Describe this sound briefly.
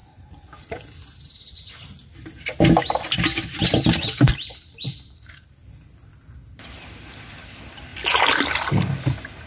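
A bird calling in three quick runs of short, falling notes over a steady high whine.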